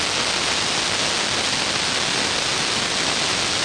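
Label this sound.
air compressor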